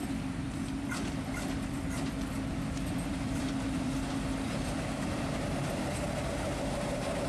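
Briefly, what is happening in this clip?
Diesel-electric locomotive engine droning steadily as the locomotive moves slowly along the track, growing louder as it comes close.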